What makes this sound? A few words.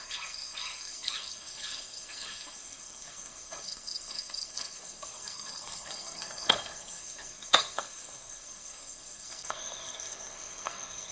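crickets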